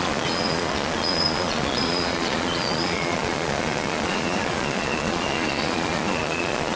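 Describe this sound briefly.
Steady outdoor hiss with songbirds singing in the background, in short high chirps and trills throughout.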